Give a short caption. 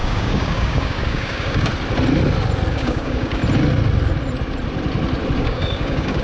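Big Boy SuperLight 200cc motorcycle engine running at low road speed under heavy low wind rumble on the microphone. The engine note rises and falls as the bike speeds up and slows.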